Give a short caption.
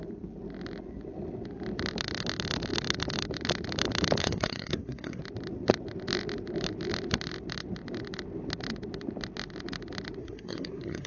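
Wind buffeting the microphone of a camera mounted on a moving bicycle, over the bike's rolling noise.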